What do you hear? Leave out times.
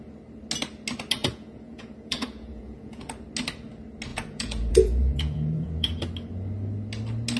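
Keys being typed on a keyboard in quick, irregular clicks.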